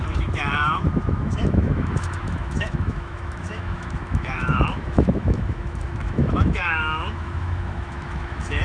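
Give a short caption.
Corgi puppies whining in short, high-pitched whines, about five of them spread through the stretch, with wind rumbling on the microphone.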